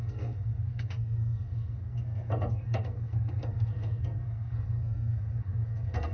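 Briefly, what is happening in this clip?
A steady low hum throughout, with a few light knocks and scrapes scattered through it from a metal bracket being held and marked by hand against a car's firewall.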